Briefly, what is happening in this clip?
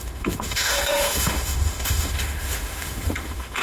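Handling of produce at an open car trunk: plastic grocery bags rustling, with scattered knocks and clinks as vegetables and a metal hanging spring scale are moved. A low steady rumble runs underneath.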